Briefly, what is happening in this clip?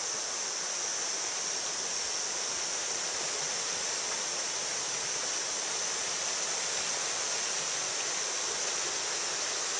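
Mountain stream rushing over rocks, a steady, unbroken wash of water.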